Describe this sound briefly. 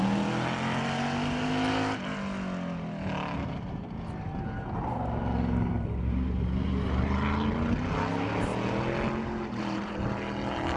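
Open-cockpit race car's engine accelerating hard up a mountain road. Its pitch rises in repeated sweeps and drops at each gear change.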